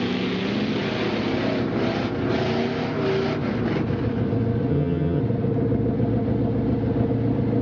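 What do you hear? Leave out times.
Lifted Ford 4x4 mud truck's engine revving up and down as its tyres churn through a mud pit, over a hissing wash of noise.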